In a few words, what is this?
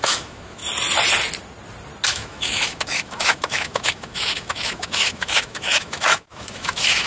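water spray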